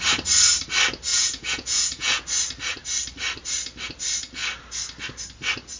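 Air pump forcing air through a hose into a vinyl swim ring: rhythmic hissing puffs, about three a second, growing fainter toward the end.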